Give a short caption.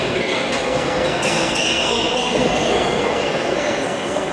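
Players' sneakers squeaking on a sports hall floor during handball play, many short high squeaks over a steady background of voices.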